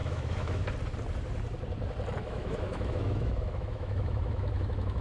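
Suzuki V-Strom 650's V-twin engine running at low revs while the bike is paddle walked slowly up a rough trail, heard close up from the rider's helmet; the engine swells briefly about two and a half seconds in.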